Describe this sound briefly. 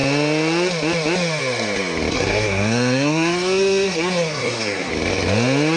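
Two-stroke chainsaw running hard while cutting a log into firewood rounds.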